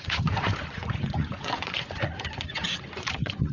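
A fishing net being hauled in by hand over the bow of a small wooden outrigger boat: irregular knocks, clicks and rustles of net and hands against the hull, over a steady noise of sea and wind.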